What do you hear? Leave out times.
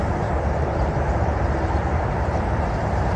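Steady low rumble of distant road traffic, with a few faint, high bird calls over it.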